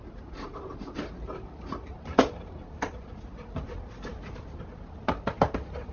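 A man's short, sharp gasping and panting breaths, uneven and scattered, with one loud gasp about two seconds in and a quick run of three or four near the end.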